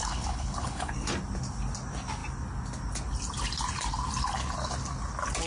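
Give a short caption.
A clear drink poured from a bottle into plastic wine glasses, one glass after the other, trickling and splashing as the glasses fill.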